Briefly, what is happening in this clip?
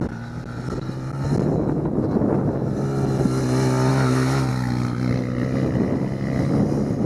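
Quad ATV engine running.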